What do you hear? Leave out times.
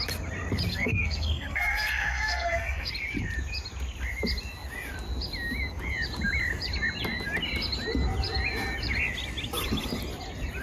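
Small birds chirping throughout, many short quick chirps overlapping one another, with a few soft knocks from hands working dough on a wooden board.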